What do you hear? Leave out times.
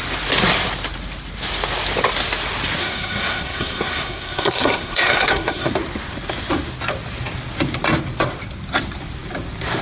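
Scattered clicks, clinks and scrapes of a screwdriver and screws against the sheet-metal bracket of an air handler's electric heating element.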